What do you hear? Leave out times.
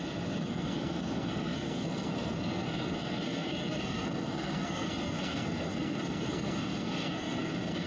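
Airbus H145M helicopter running on the ground: the twin turbine engines whine and the main rotor and enclosed fenestron tail rotor turn, all at a steady pitch and level.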